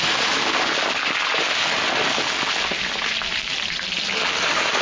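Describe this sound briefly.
Hot oil sizzling hard around chunks of pork neck deep-frying in a large wok, a dense hiss that swells and eases in waves.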